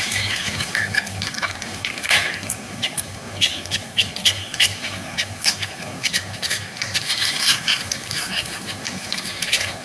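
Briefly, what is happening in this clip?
A pet crunching dry food: faint scattered clicks and crunches.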